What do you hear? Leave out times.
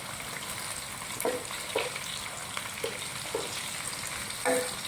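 Food frying in oil in a pan.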